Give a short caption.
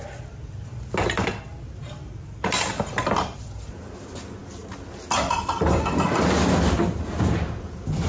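Rusty chainsaw parts being handled and set down on a workbench and in a tub, a string of irregular metal clinks and knocks over a low steady hum.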